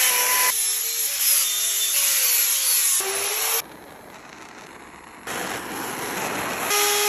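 Carving tools in quick succession: a chainsaw cutting wood, then the quieter hiss of a handheld torch, then an electric drill running, its pitch stepping as its speed changes near the end.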